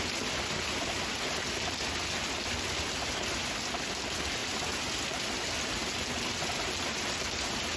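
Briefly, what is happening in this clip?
Heavy rain falling steadily, a dense patter of individual drops over an even hiss.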